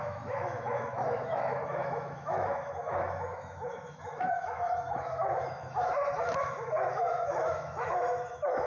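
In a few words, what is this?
dog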